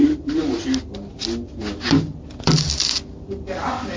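Two sharp clicks about half a second apart, the second followed by a brief rattle, as a glass door next to the camera is handled. A faint voice is heard at the very start.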